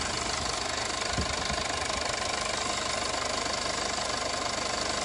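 Mercedes-Benz GLK250 BlueTec's four-cylinder turbodiesel idling steadily, heard close up in the engine bay with its even diesel clatter and a faint steady whine. One short knock about a second in.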